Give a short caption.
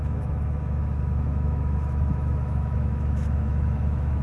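Narrow-gauge toy train approaching along the track: a steady low rumble with a faint whine, growing gradually louder as it comes nearer.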